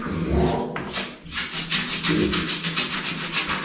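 A bristle brush scrubbing a micro pig's soapy back, starting about a second in and going on in quick, even strokes.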